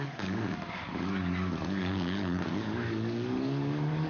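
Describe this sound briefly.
Mitsubishi Lancer Evolution rally car's turbocharged four-cylinder engine revving hard, its pitch climbing and dropping several times as the driver accelerates, lifts and changes gear between tyre chicanes.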